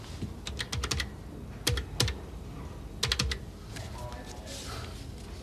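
Push-button desk telephone being handled and its keys pressed: three quick clusters of sharp plastic clicks.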